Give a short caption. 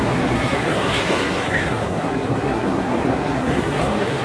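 Ocean surf washing and breaking, with wind buffeting the microphone.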